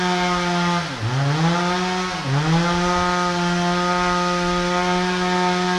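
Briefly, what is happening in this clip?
Chainsaw revving up and running at high speed.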